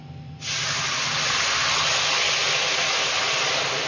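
Water poured into a hot kadhai of semolina roasted in desi ghee with sugar, hissing suddenly about half a second in and then sizzling and bubbling steadily as it boils up in the hot fat.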